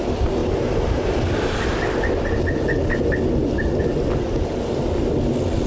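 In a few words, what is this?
wind noise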